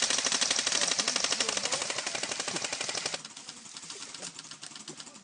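Airsoft rifle firing one long full-auto burst, a rapid even clatter of shots that stops about three and a half seconds in.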